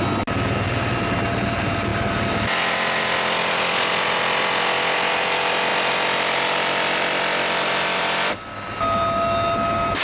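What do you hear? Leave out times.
Cabin noise inside a UH-1Y Venom helicopter: the steady drone of its twin turboshaft engines and rotor, with a high transmission whine over a low hum.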